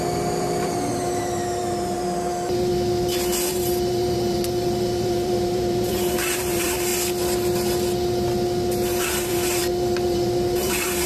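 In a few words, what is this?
table saw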